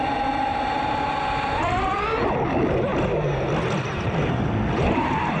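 FPV freestyle quadcopter's brushless motors and propellers whining: a steady high whine for about two seconds, then the pitch jumps up and swings up and down as the throttle changes, rising again near the end.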